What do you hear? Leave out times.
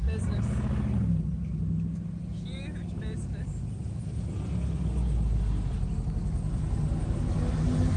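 Gen V L83 5.3-litre V8 in a 1972 Mazda RX-2, heard from inside the cabin, pulling hard down a drag strip at full throttle.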